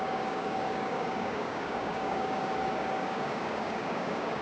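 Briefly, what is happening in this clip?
Flat glass washing machine running: a loud, even mechanical noise with a steady whine that drops in and out several times.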